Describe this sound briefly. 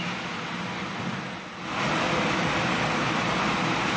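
Truck engine running and rolling noise heard from inside the cab as the truck drives slowly off a ferry deck and down the ramp.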